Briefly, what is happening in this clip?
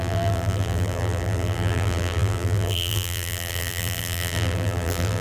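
Steady low hum of a running Mazak Variaxis i-300 AWC machining cell.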